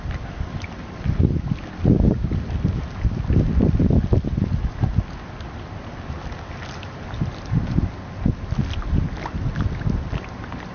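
Wind buffeting the microphone in irregular gusts, a low rumble that swells and drops back several times.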